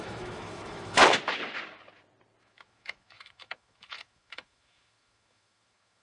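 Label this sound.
rifle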